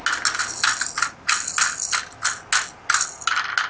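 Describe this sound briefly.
A red toy pickup truck being handled and turned in the hand.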